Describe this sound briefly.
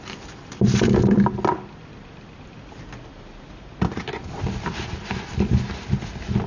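Raw chestnuts being patted and rolled in a cotton kitchen towel on a wooden board: cloth rustling and the nuts knocking against each other and the board.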